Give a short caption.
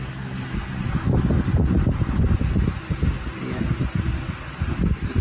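Low, irregular rubbing and bumping of fingers handling a coin right next to the phone's microphone.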